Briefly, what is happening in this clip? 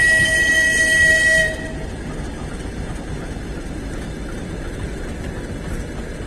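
Freight train of flatcars rolling past behind a ChME3 diesel shunting locomotive, a steady rumble.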